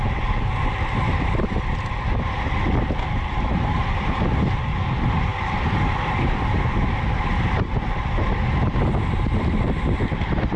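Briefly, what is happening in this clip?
Steady rush of wind on the microphone of a road bike ridden at speed, with the hum of its tyres on asphalt underneath.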